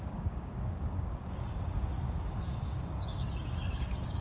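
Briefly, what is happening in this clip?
Steady low outdoor rumble with birds chirping in short bursts a few times.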